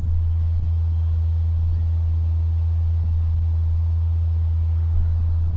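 Outdoor field ambience: a steady low rumble, with short high-pitched bird chirps every second or so.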